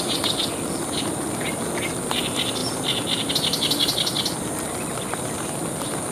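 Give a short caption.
A small songbird singing in two bouts of rapid high chirping phrases, over a steady background hiss.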